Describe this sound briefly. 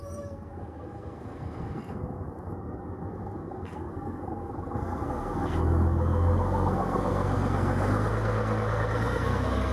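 Diesel engine of a China Motor Bus double-decker bus pulling away and passing close.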